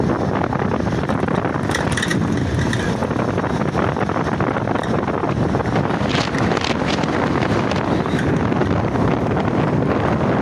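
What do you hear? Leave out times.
Steady road and wind noise from a car driving along a rough village road, with wind buffeting the phone's microphone.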